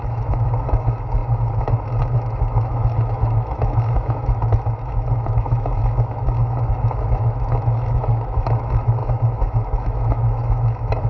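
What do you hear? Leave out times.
Steady low rumble of a bicycle rolling along a concrete path, with wind and road vibration heard through a handlebar-mounted GoPro Hero 4, with a few faint ticks.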